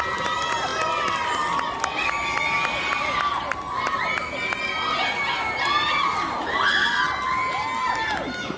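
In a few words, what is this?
crowd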